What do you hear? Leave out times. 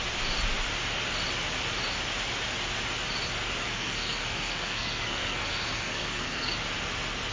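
Steady chorus of insects making a dense high hiss.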